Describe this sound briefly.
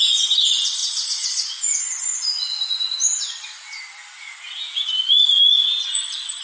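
Several songbirds singing together: overlapping chirps, whistled notes and rapid trills.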